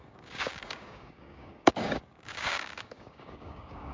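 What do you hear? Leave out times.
Winda Fireworks 'Avalanche' 16-shot consumer firework cake firing.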